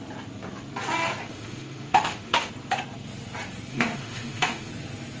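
Steel spoon scraping chopped tomatoes off a steel plate into a steel kadhai: a short scrape about half a second in, then about five sharp metal clinks as the spoon taps against the plate and pan.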